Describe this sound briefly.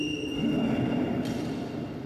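Badminton players' court shoes squeaking on the court floor during a rally: a run of short, high-pitched squeals, several overlapping, in a large echoing hall.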